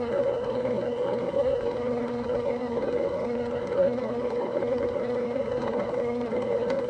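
CNC lathe's DC spindle motor running steadily at about 1125 RPM: a steady hum with a few even tones.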